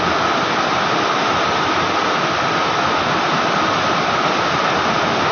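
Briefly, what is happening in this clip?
Steady rain falling on trees and leafy foliage, an even, unbroken hiss, picked up by a phone's microphone.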